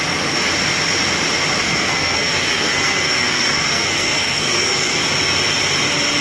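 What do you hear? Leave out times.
Large-diameter PVC pipe extrusion line running: a steady dense machine noise with a constant high whine, a lower hum that comes and goes, and a few faint clicks.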